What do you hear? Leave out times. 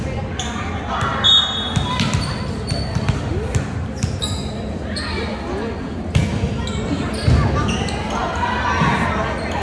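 Volleyball rally in a reverberant gym: the ball struck several times between scattered calls from players.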